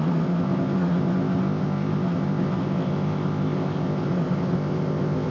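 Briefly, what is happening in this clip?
CC206 diesel-electric locomotive's engine running under power as the train pulls away, a loud, steady low drone.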